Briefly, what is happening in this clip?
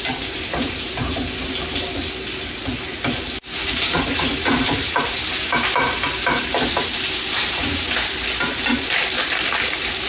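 Scrambled eggs sizzling in a frying pan while a slotted spatula stirs and scrapes them around the pan.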